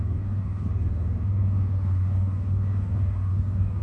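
Small auto-rickshaw engine running steadily as it drives along, heard from inside the passenger cabin: a loud, even low drone with a fast pulsing throb.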